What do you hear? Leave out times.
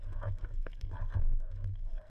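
Water sloshing and gurgling around a GoPro's waterproof housing at the sea surface, with a low, uneven rumble and scattered clicks.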